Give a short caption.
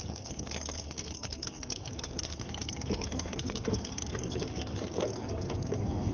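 Heavy shredding machine running, with a steady hiss and a continual patter of small metallic clicks and rattles.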